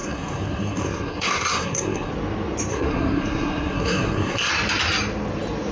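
A steel spoon clinking and scraping against a frying pan and plate as mustard seeds are tipped into the oil. The clatter comes in three short bursts: a little past a second in, near three seconds, and the loudest around four and a half seconds.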